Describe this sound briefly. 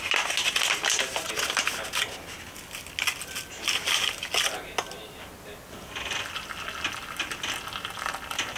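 Plastic instant miso soup packets crinkling as they are torn open and squeezed into ceramic bowls.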